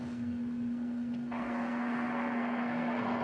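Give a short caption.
A steady low electrical hum tone.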